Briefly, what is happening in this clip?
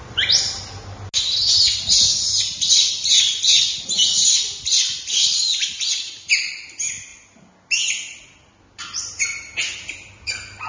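Young macaque crying in short, high-pitched squeals, each rising in pitch.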